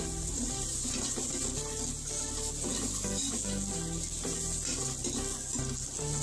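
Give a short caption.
Chopped onion, garlic, tomato and green chilli sizzling as they roast in a non-stick kadhai, with a steel spoon stirring and scraping them around the pan in quick strokes.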